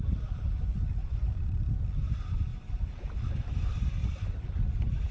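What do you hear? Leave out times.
Wind buffeting the microphone: a loud, steady low rumble, with the hiss of choppy sea around a kayak.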